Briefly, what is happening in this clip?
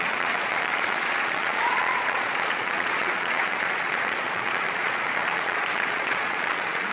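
Audience applauding steadily after a choral performance, with a few brief shouts of cheering heard over the clapping.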